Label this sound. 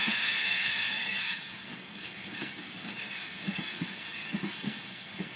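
freight train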